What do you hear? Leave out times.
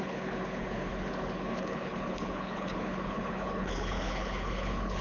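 A 5/8-inch, 18-threads-per-inch hand tap cutting threads into a freshly drilled hole in the steel crankshaft end of a Wisconsin VH4D engine, turned by a tap wrench. A few sharp metallic clicks come as it turns, over a steady hum.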